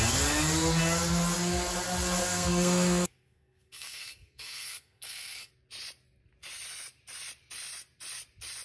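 A random orbital sander with a dust hose starts up, its pitch rising and then running steady. It cuts off suddenly, followed by an aerosol can of Varathane finish sprayed in about nine short hissing bursts.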